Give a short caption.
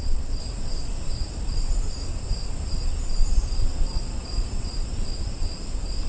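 Insects chirping in a field chorus.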